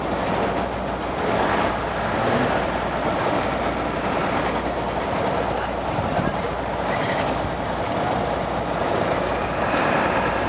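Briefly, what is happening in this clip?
Motorcycle engine running at low speed and idling, a steady rumble.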